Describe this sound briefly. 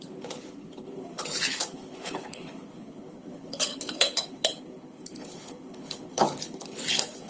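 A spoon scraping and clinking against a ceramic bowl and a glass jar as thick pickle is scooped from the bowl into the jar, in irregular clinks and short scrapes.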